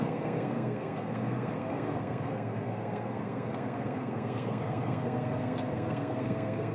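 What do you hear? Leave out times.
Valtra T213 tractor's six-cylinder diesel engine running steadily under load, heard from inside the cab.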